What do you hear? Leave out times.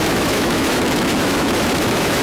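Motorcycle cruising at highway speed: loud, steady wind rush on the microphone over the drone of the engine and road noise, unchanging throughout.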